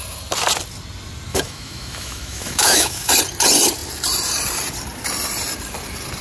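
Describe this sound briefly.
Hobbystar 3650 3500KV brushless motor of a Redcat Volcano EPX RC truck on 3S, given several short throttle bursts that each whir up and cut off.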